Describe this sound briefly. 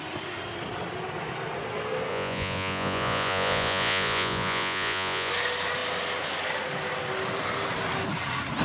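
Battery-powered ride-on toy car driving around: its electric motor whines, the pitch rising and falling as it speeds up and slows, over the noise of its wheels on the pavement.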